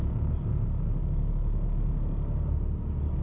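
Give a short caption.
Cargo truck's diesel engine running at low speed as the truck pulls slowly forward, heard from inside the cab as a steady low rumble.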